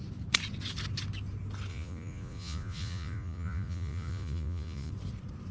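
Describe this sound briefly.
Outdoor garden ambience.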